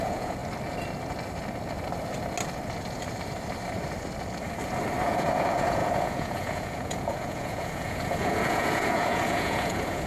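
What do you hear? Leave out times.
A campfire with a skillet set in the flames.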